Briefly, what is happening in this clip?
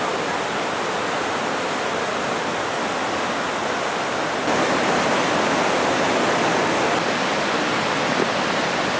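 Rushing roar of the Kiutaköngäs rapids on the Oulanka River.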